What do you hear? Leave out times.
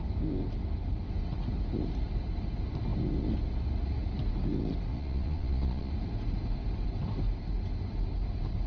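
Car cabin noise while driving on a snow-covered road: a steady low rumble of engine and tyres.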